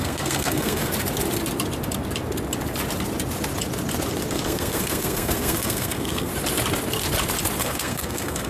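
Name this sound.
pigeon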